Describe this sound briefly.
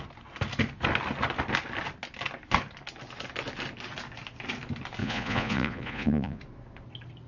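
Plastic packaging crinkling and rustling as a meal-kit pouch and its clear inner bags are handled and opened, with many small clicks.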